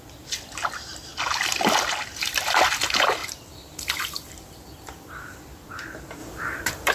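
Water splashing and sloshing in bursts as a small hooked roach is brought in at the surface, the heaviest splashing in the first half and a few short sharp splashes near the end.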